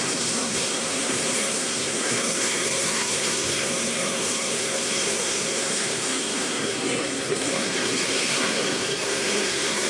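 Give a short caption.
Band saw running steadily as it cuts a curve in a wooden panel, a constant machine hum over a hiss.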